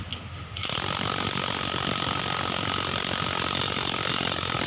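Cordless impact wrench hammering on the top nut of a car's front strut, tightening the strut mount onto the shock absorber rod. A brief run at the very start, a short pause, then one long steady run of hammering.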